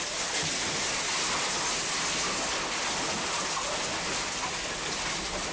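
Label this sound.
tornado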